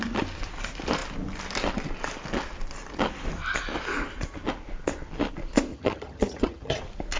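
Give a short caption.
Close-miked, open-mouth chewing of singju, a crunchy salad of raw shredded vegetables and herbs: a rapid, irregular run of wet crunches and mouth clicks.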